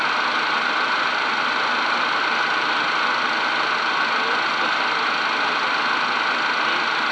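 Cockpit noise of a Cessna Citation business jet in flight: its twin turbofan engines and the airflow over the airframe make a loud, even, unchanging rush.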